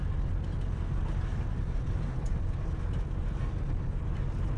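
Inside the cab of a truck driving slowly on a cobblestone road: a steady low diesel engine rumble mixed with the noise of the tyres on the cobbles.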